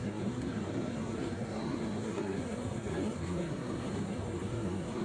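Monte Generoso rack railway car climbing the mountain, heard from inside through an open window: a steady, loud rumble and rattle of the running gear and rack drive.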